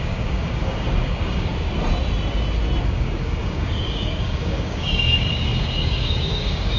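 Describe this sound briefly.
Outdoor urban ambience.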